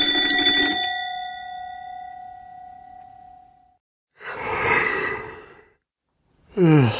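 A bell dings once and rings out, fading over about three seconds. It is followed by a breathy sigh, then a short groan that falls in pitch.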